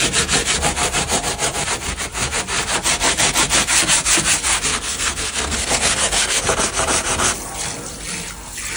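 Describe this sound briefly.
Hose-fed bristle wash brush scrubbing foam-covered bare sheet metal of a stripped car body, a steady rubbing with water spraying from the brush head.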